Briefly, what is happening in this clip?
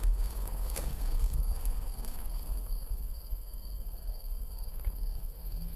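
Field insects calling.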